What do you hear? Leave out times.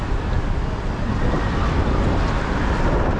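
Steady rumble of a car driving along a wet city street, with wind buffeting the microphone.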